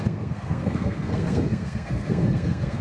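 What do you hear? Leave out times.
Express train coaches passing at speed.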